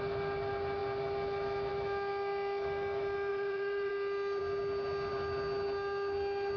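Woodworking CNC router spindle running with a steady high whine while its bit carves a relief pattern into a wooden board, with the hiss of the cut underneath.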